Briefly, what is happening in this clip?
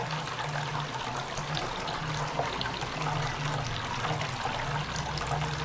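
Tabletop bamboo fountain running: a thin stream of pumped water falls from a bamboo spout onto pebbles in a bowl, making a steady trickling splash.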